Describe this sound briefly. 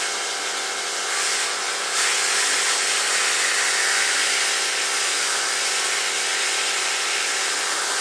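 Steady hiss of water from a hose spray nozzle spraying onto a soapy area rug, over a steady machine hum.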